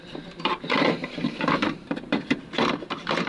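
Irregular clicks, knocks and rattles of a charger's circuit board being handled and worked loose from its plastic case.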